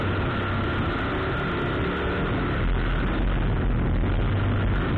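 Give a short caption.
Oval-track race car engine running hard under racing load, heard from a hood-mounted camera, loud and steady with dense rushing air and road noise over it.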